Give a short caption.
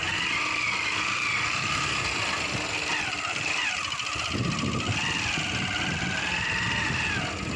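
Motorcycle engine running as the bike rides along a sandy track, its pitch rising and falling with the throttle.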